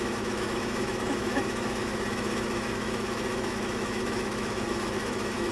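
Home-movie film projector running with a steady, fast mechanical clatter.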